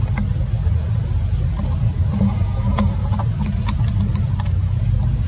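Outdoor ambience: a steady low rumble, a thin steady high-pitched whine, and scattered faint clicks and rustles, with no clear animal calls.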